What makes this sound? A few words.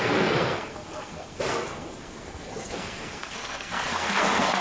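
hippopotamus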